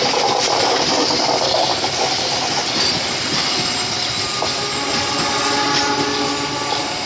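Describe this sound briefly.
Passenger train coaches rolling past close by on a curved track, the wheels clattering steadily over the rail joints with brief squeals in places.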